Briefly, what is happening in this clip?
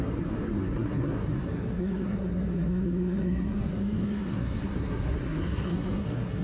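Car interior noise on the move: a steady loud rumble of road and engine.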